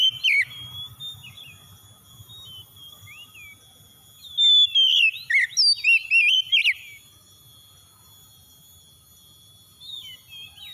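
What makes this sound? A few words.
magpie-robin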